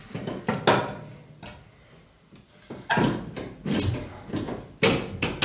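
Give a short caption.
Metal knocking and scraping as a curved metal support piece is worked into place over a truck radiator: a handful of separate clunks and rubs.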